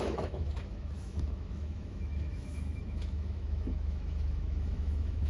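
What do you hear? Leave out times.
Volvo B5LH diesel-electric hybrid double-decker bus (Wright Gemini 2) pulling in and standing at the stop with a steady low rumble.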